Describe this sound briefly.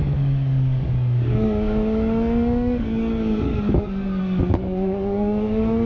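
Kawasaki Z900's inline-four engine through a Yoshimura R-11 full exhaust system with the dB killer (baffle) removed. The loud engine note climbs and falls in pitch in long sweeps several times.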